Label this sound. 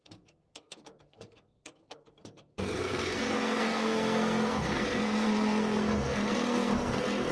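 drill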